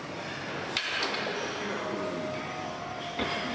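Gym noise with a steady rumble and faint voices, broken by two sharp clanks, about half a second in and near the end, from a weight machine being worked through its reps.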